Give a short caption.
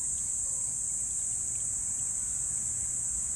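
Steady, high-pitched drone of insects such as crickets, unbroken throughout.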